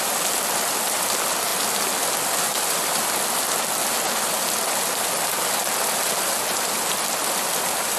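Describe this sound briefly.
Heavy rain falling steadily on a parking lot, an even hiss of drops that does not let up.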